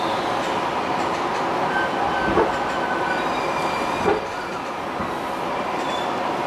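Interior running noise of a JR 209-series electric commuter train rolling slowly into its terminal platform: a steady rumble with faint high squeals from the wheels coming and going. Two short knocks come about two and four seconds in.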